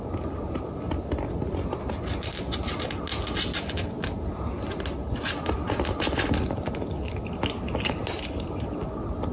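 Long-haired Scottish cat crunching dry kibble treats, in two quiet bouts of crisp chewing clicks, with one sharper click a little later.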